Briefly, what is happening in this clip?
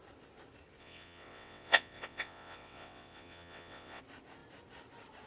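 Flat screwdriver scraping old gasket residue off the water-pump mounting face of a 1.5 dCi engine block: faint scraping with a few sharp metal clicks.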